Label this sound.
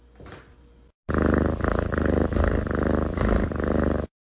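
husky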